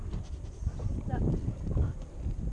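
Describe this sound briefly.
A dog's breathing and movement heard up close through a camera strapped to its back, with its long fur and harness brushing against the camera housing.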